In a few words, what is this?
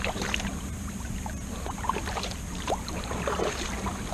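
kayak paddle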